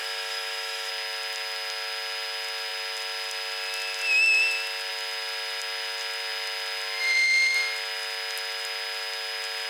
Utena, Lithuania, traffic as electromagnetic field
electromagnetic antenna near the street. cars passing by...